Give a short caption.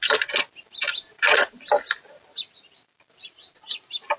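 Red-bellied woodpecker pecking and knocking at a seed-filled feeder tray: scattered sharp taps.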